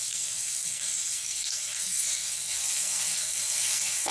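Chopped onions sizzling in hot oil in a kadai, a steady hiss as they fry toward soft. A wooden spatula scrapes through them once near the end.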